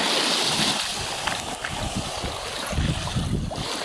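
Surf washing on a rocky beach, an even hiss, with wind buffeting the microphone in low gusts, strongest about three seconds in.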